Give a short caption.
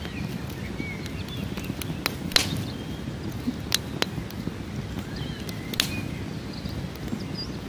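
Pine-log campfire crackling.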